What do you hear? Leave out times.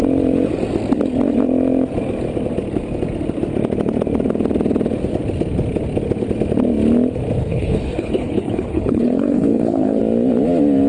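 Dirt bike engine running under load, its pitch rising and falling again and again as the throttle is opened and closed, with frequent short knocks and clicks throughout.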